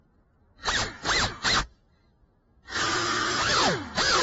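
FPV quadcopter's brushless motors and propellers, heard close up from the onboard camera: three short spin-ups, each rising in pitch and falling away, then about three seconds in a continuous loud whine whose pitch wavers with the throttle as the drone lifts off again.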